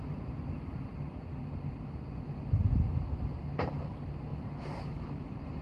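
A person moving on metal crutches over artificial turf: a dull thump about halfway through and a single sharp click just before four seconds in, over a steady low rumble.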